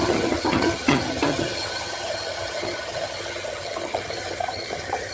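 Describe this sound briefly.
Wet ground onion, tomato, ginger and green-chilli masala paste sizzling in hot oil in a pressure cooker, a steady hiss as the paste starts to fry.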